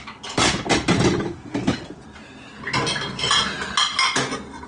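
Dishes and cutlery clattering and clinking as they are handled in a kitchen: a few sharp clatters in the first second, a brief lull, then a quick run of clinks in the second half.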